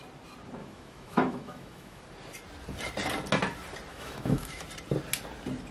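A few sharp clanks and knocks of hard objects, metal and wood, spaced irregularly: one about one and a half seconds in, a quick cluster around the middle, and several more near the end.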